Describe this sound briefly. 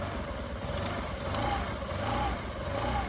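Suzuki Access 125 single-cylinder four-stroke engine idling with the CVT cover off, the freshly fitted drive belt and variator pulley spinning, running smoothly.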